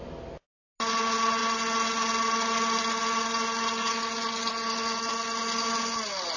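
Electric mixer grinder motor running at full speed with a steady whine, its blade blending mango pieces and sugar into pulp. It starts suddenly about half a second in, and near the end its pitch falls as the motor winds down.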